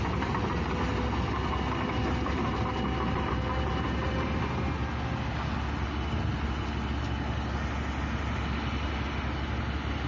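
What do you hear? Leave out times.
Yellow crawler tractor's diesel engine running steadily, with a few faint whining tones over the rumble.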